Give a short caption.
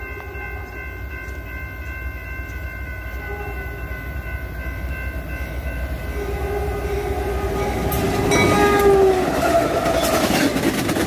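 BNSF freight train's diesel locomotive blowing its horn as it approaches at about 60 mph; the horn's pitch drops as it passes.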